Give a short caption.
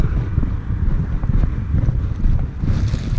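Wind buffeting the microphone.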